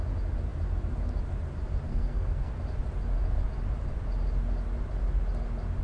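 Night-time city ambience: a steady low rumble of distant traffic.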